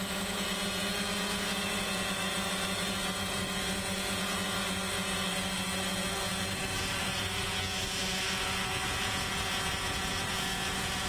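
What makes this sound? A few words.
drone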